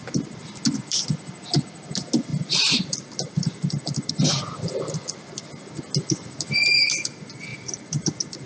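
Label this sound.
clicking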